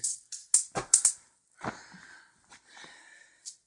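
Chainmaille juggling balls clinking as they land in the hands, a few quick metallic clicks close together about a second in, followed by softer breath-like noise and a faint click near the end.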